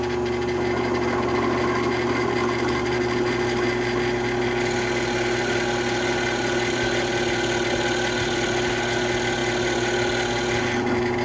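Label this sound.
drill press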